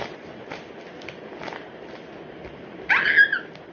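Light clicks and rustles of a plastic blind bag and squishy toy being handled, then about three seconds in a short, high-pitched squeal that falls in pitch.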